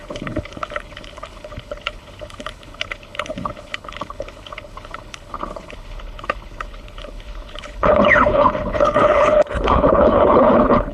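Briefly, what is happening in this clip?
Underwater sound picked up by a camera in its housing.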